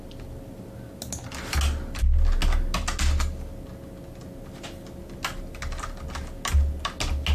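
Typing on a computer keyboard: irregular clusters of key clicks, with a few dull low thumps mixed in, the loudest about two seconds in and more near the end.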